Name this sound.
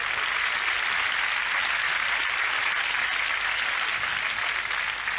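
audience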